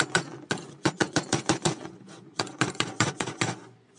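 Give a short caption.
Rubber mallet tapping rapidly on the aluminium rocker box of a 1969 Harley-Davidson shovelhead cylinder head, driving the tight-fitting box down onto its gasketed head.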